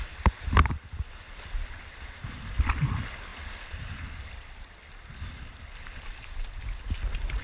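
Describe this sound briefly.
River whitewater splashing and sloshing around a helmet camera held at the water's surface by a swimming kayaker, with uneven low rumbling surges of water over the microphone.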